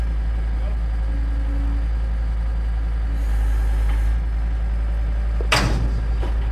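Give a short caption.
John Deere 325 skid steer's diesel engine running steadily under load.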